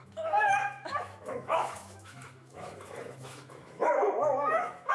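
Siberian huskies barking and yipping at each other in rough play: a cluster of short, pitched barks in the first two seconds, then another run about four seconds in.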